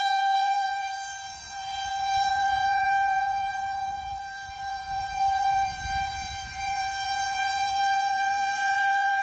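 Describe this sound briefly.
Federal Signal 2001-130 outdoor warning siren sounding a loud, steady-pitched tone for a tornado warning.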